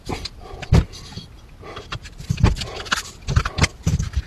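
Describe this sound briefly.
Metal and plastic parts of a Parkside Performance cordless jigsaw being handled and refitted by hand: scattered clicks, taps and knocks of a hex key and small parts.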